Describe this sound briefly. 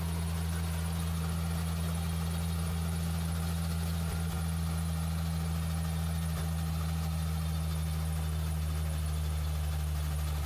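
1948 Bedford truck's six-cylinder engine running steadily under way, heard from inside the cab as a loud low drone.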